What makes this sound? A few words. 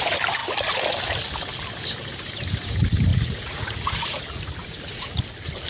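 water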